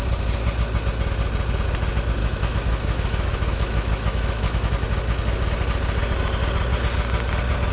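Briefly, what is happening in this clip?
An engine running steadily with a deep hum.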